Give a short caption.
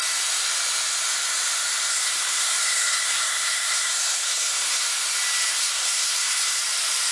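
Cordless drill drilling a 3 mm pilot hole down the centre of a broken exhaust manifold stud stuck in the cylinder head, the bit guided by a machined collar.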